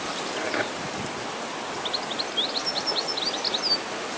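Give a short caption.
A small songbird singing: two quick runs of short, high chirps.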